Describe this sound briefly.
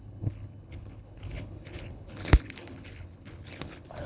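Axial SCX24 Gladiator micro RC crawler on portal axles creeping over a tree trunk, its small electric drivetrain running faintly under a scatter of crackles and clicks.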